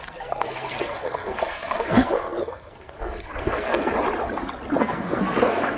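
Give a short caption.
Shallow river current running and gurgling, with irregular splashing as a landing net is dipped into the water and lifted out.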